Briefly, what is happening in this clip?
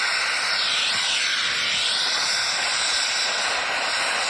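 Hose-fed soldering torch flame hissing steadily on a copper pipe coupling, its tone shifting briefly a few times. It marks the sweating stage, with the joint heated while solder is fed in.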